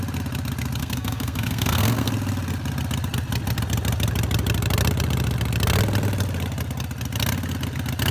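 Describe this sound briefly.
2015 Harley-Davidson Sportster Iron 883's air-cooled V-twin running through a Vance & Hines exhaust.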